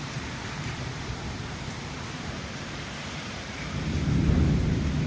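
Heavy rain pouring steadily, with a low rumble of thunder that swells about three and a half seconds in and is loudest a second later.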